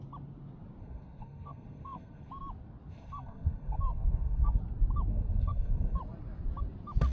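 Metal detector audio: a string of short chirping target tones, about two a second, each bending up and then down in pitch, as the coil sweeps over buried targets. Under them is a low rumble, and a single sharp click comes near the end.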